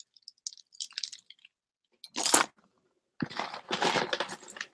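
Costume jewelry clicking and rattling as it is handled and rummaged through in a jar. There are a few light clicks, then a short rustle about two and a half seconds in, then a longer spell of clattering about a second later.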